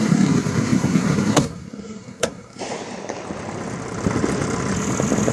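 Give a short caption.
Small boat's outboard motor running steadily.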